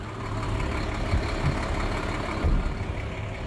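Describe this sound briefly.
Truck engine of an International Workstar sprayer idling steadily, with wind noise on the microphone.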